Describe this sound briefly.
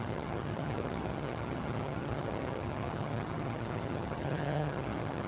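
Steady rushing of the flowing water of the Fall River.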